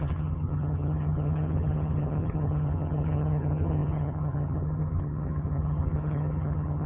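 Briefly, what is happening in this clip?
Car driving, heard from inside the cabin: a steady engine hum and road rumble whose pitch rises and falls several times as the car speeds up and slows.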